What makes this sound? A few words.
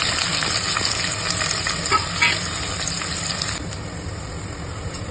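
frying food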